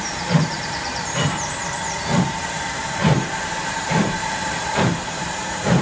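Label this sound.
steam locomotive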